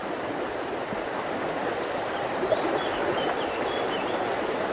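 Stream water rushing steadily over a rocky bed, with a few faint high chirps about halfway through.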